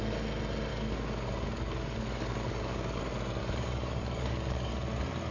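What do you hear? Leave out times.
Red Roo SP7015 stump grinder's engine running steadily under load while its cutter wheel grinds a tree stump.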